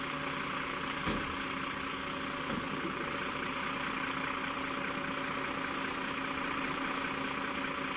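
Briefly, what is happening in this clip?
Diesel engines of fire-service trucks idling steadily.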